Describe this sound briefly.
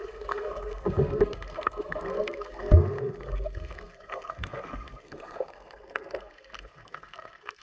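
Water gurgling and sloshing in irregular surges, muffled.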